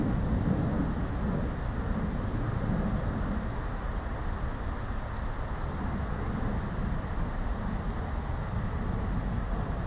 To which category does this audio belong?
Soundscapes > Nature